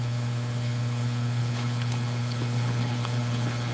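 Steady low electrical mains hum, with a few faint ticks in the second half.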